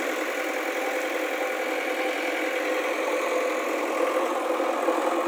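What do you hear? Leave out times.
Diesel engine of a JCB 3DX backhoe loader running steadily while the backhoe digs.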